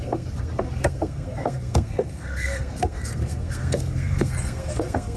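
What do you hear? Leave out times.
Heavy machete-like knife chopping tuna flesh into cubes on a thick wooden board.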